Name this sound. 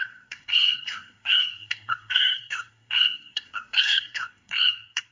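cockatiel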